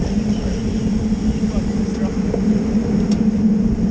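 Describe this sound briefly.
Steady wind rushing over a bicycle-mounted action camera's microphone, with a continuous low tyre-on-asphalt hum, as the bike rolls along in a pack of racing road bicycles.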